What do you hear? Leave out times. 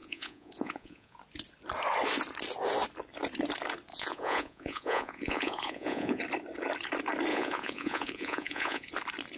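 Close-miked eating sounds: wet chewing and slurping of noodles and pasta, with many sharp mouth clicks, and sips of a cold drink through a straw from a glass jar.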